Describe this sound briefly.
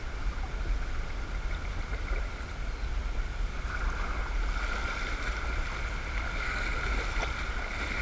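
River rapids rushing around a kayak, heard as a steady wash of water noise over a constant low rumble.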